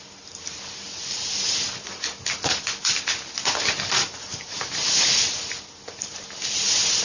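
Plastic sleeve pages of a card-filled ring binder being turned by hand: several soft swishes, with a run of sharp clicks and crinkles in the middle.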